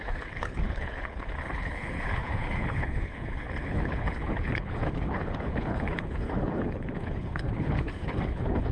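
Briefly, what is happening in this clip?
Wind buffeting the action camera's microphone over the crunch of tyres on gravel and the rattle of a downhill mountain bike running fast down a gravel track.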